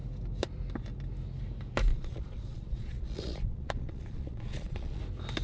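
Hands working a fabric bedding item: soft rustling and scraping with a few sharp clicks, over a low steady hum.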